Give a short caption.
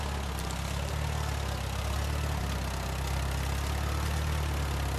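1951 Case V series tractor's four-cylinder engine running steadily.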